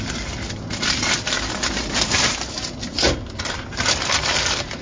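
Plastic packaging crinkling and rustling as it is pulled off and handled while unwrapping a step drill bit, with one sharp click about three seconds in.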